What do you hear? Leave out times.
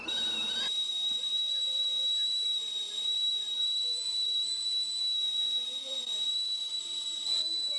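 Metal stovetop kettle whistling at the boil.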